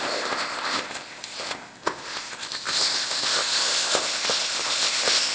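Paper and plastic bubble wrap crinkling and rustling as packaging is lifted and handled, with scattered small crackles. It becomes denser and louder about halfway through.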